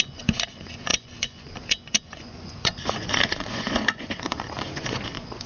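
A string of sharp, irregular clicks and crunches close to the microphone, about nine in the first four seconds, then a fainter crackling shuffle.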